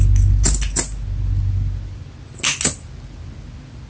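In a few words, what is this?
slime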